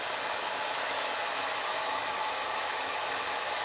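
Steady, loud rushing of wind buffeting a helmet camera's microphone during a parachute descent in high wind.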